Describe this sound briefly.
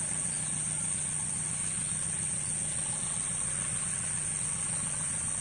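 Low rumble of a passing train, slowly fading as it moves away.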